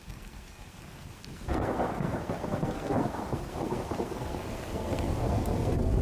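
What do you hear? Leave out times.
Thunderstorm: a faint low rumble.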